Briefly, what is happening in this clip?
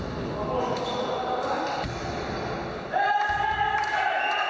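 A volleyball bouncing on a sports-hall floor, with players' voices.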